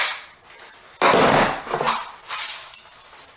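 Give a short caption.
A handgun being handled: about ten sharp clicks and clacks at irregular intervals.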